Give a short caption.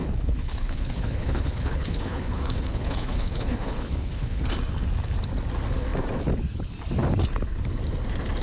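Wind buffeting a helmet-camera microphone at speed over the rumble and rattle of a mountain bike's tyres and frame on a loose dirt downhill trail, with scattered knocks from bumps.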